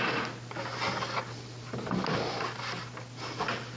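Veneered wooden panel being worked down into a snug-fitting dry-assembled cabinet frame: faint wood-on-wood rubbing, a sharp wooden knock about two seconds in, and a few lighter taps.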